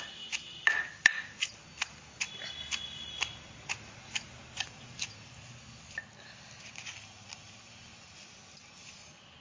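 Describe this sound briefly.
Stone mortar and pestle pounding raw onions with chili powder and salt, coarsely crushing them.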